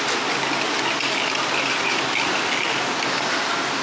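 Low, steady background room noise with a few faint light clicks and faint distant voices.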